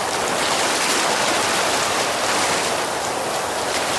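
Ocean waves washing in: a steady rush of surf that swells about a second in.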